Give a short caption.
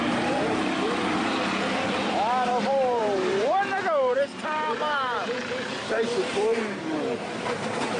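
IMCA Hobby Stock race cars' V8 engines running hard on a dirt oval, their pitch swinging up and down as the cars come off and back onto the throttle through the turns.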